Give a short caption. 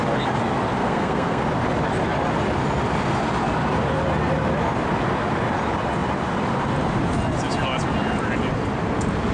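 Steady city street noise of passing traffic on a busy boulevard, with indistinct voices of people nearby.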